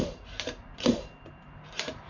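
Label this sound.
slide hammer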